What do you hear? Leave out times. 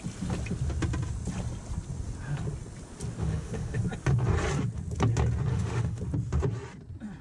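Cast net being hauled out of the water: the rope and mesh pulled in hand over hand, with water splashing and running off the net.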